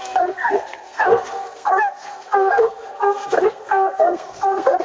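Two coonhounds barking treed at the base of a tree: a steady, overlapping string of loud barks, about two a second, the hounds' signal that a raccoon is up the tree.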